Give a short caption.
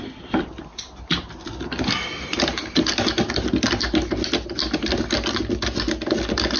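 Flat-head screwdriver working stiff screws out of the steel deck panel of a Suffolk Super Colt mower: small metallic clicks and scraping.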